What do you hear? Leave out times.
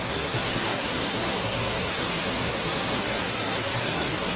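Waterfall pouring into a rock pool: a steady, unbroken rush of falling water.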